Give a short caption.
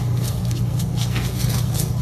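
Disposable gloves crinkling and snapping faintly as they are pulled onto the hands, over a steady low hum.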